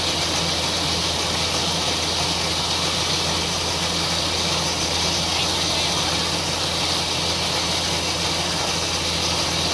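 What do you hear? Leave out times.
Rice combine harvester running under load while it cuts rice, heard from on board: a steady low engine hum under a constant hiss of the machinery.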